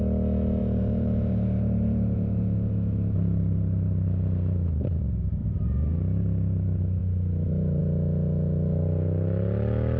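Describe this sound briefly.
Yamaha MT-07's parallel-twin engine through an M4 aftermarket exhaust, ridden at steady revs for most of the time.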